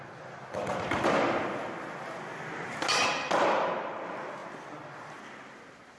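Skateboard wheels rolling across a hardwood gym floor, with sharp wooden clacks in the middle as the board is popped and lands, the loudest about three and a half seconds in. Every clack echoes in the big hall, and the rolling fades away toward the end.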